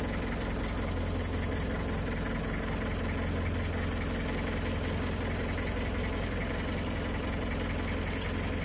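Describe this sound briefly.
Fishing boat's engine idling, a steady low rumble that holds even throughout.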